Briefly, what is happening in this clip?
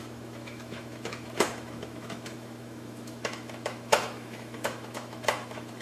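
Small screwdriver turning a screw into a 3D-printed plastic mount, with parts being handled.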